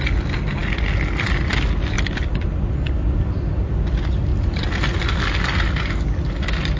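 Small plastic toy dump trucks pushed across a gritty concrete floor, wheels and plastic beds scraping, with small gravel stones clattering. The scraping comes in two spells, one early and one about five seconds in, with scattered clicks.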